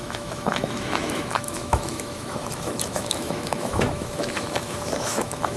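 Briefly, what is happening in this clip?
Maltese mother dog licking her newborn puppy clean: scattered wet licks and mouth smacks, irregular throughout, over a faint steady hum.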